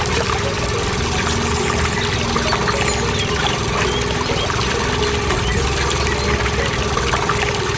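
Small electric motor of a miniature model water pump running steadily with a constant whine, while water trickles and splashes from its hose.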